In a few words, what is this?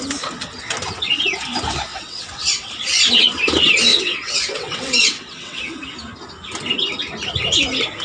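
pigeon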